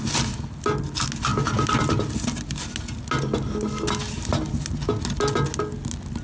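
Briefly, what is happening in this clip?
Wood fire crackling and popping in a small steel wood stove with its door open.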